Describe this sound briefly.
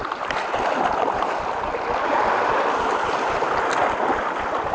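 Sea waves washing and splashing against shoreline rocks, a steady churning wash.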